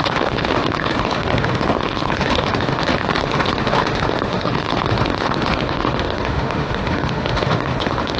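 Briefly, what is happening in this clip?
Steady rain falling, heard as a dense, even crackle of many drop hits that does not let up.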